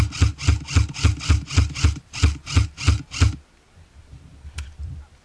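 VFC HK416 airsoft electric rifle firing a rapid string of single shots, about four a second, each a sharp thump, stopping about three and a half seconds in.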